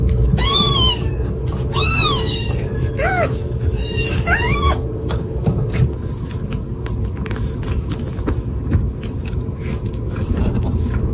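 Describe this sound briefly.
A very young kitten mewing.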